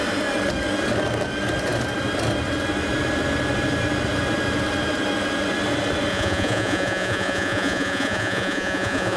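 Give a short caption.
Electric kitchen mixers running steadily: a hand mixer beating cream cheese as liquid jelly is poured in, with a stand mixer whipping cream.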